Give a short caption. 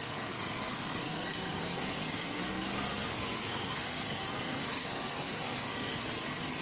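Steady machine drone, like a motor or fan running.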